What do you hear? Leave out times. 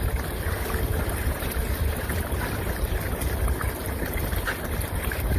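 Wind buffeting the microphone outdoors: an uneven, gusty low rumble.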